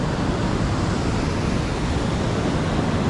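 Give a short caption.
Steady rushing of a waterfall pouring down a rocky stream.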